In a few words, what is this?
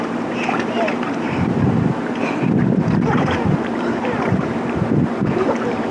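water splashing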